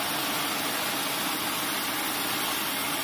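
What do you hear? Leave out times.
Band sawmill running, its blade cutting lengthwise through a log with a steady, loud rushing sound.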